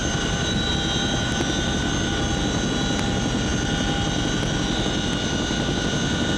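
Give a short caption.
CH-47 Chinook helicopter hovering low, heard from inside the cabin through the open cargo-hook hatch: a loud, steady rotor and turbine drone with several steady high whining tones over it.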